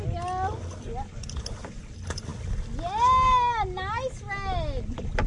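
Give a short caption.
Steady low wind rumble on the microphone.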